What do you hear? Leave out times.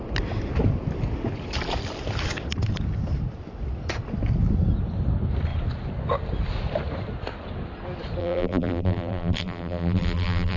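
Wind rumbling on the microphone over water lapping against a drifting fishing boat, with a few sharp clicks from handling a baitcasting reel.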